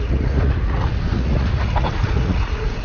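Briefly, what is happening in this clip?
Mountain bike rolling fast down a dirt and gravel trail: steady wind noise on the microphone over the rumble of tyres on the dirt, with frequent knocks and rattles from the bike over rough ground.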